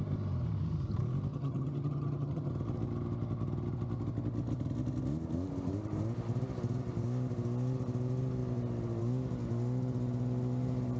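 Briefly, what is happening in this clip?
Polaris snowmobile engine running at low speed, its pitch rising and falling with the throttle.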